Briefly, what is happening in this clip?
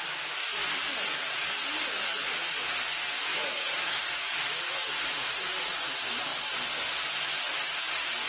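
Steady, even hiss from a friction stir welding machine as its spinning tool travels along the seam in an aluminium plate.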